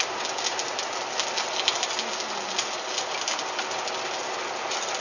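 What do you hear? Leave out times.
A pot of doenjang-jjigae (Korean soybean-paste stew) boiling on the stove: a steady hiss with many small crackling pops from bubbles breaking at the surface.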